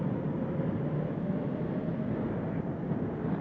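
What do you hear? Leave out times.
Steady, dense rumbling noise, like a passing train or vehicle.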